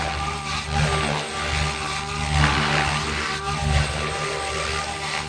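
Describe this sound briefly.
SAB Goblin Black Thunder electric RC helicopter flying 3D aerobatics: a steady motor and rotor whine that wavers slightly in pitch.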